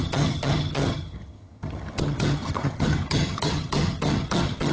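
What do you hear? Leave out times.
Claw hammer driving plasterboard nails through plasterboard into a stud.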